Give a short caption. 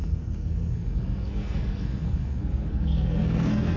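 Road and engine noise from inside a moving car: a steady low rumble.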